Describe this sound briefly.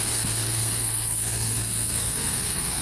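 Steady hiss of a hand-pump sprayer misting foaming coil cleaner onto a heat pump's outdoor coil, over a constant low hum.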